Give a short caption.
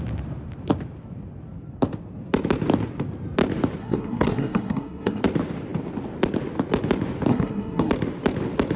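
Aerial firework shells bursting in sharp bangs, each trailing off in echo.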